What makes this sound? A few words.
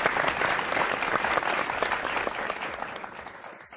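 applause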